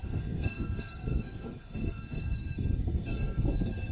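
Steam locomotive whistle sounding several blasts of about a second each as the engine approaches under steam, over the heavy rumble of the working locomotive.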